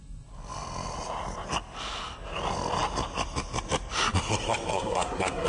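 A large demon beast's rasping, heavy breathing and growling that starts about half a second in and builds into quick, rhythmic panting of about three to four breaths a second over the last two seconds.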